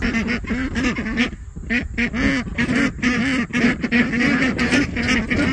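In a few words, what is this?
ducks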